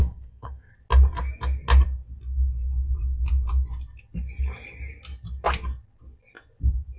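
Small clicks, taps and scrapes of a screwdriver and fingers working the plastic heater-plate cover off a GHD SS4 hair straightener, with a longer scraping rub about four and a half seconds in.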